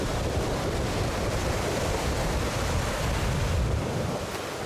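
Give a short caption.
Surf breaking on a sandy beach, a steady wash of waves, with wind buffeting the microphone in low, gusty rumbles.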